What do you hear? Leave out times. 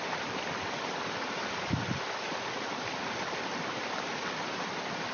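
Steady rushing water, with a few soft low knocks scattered through it.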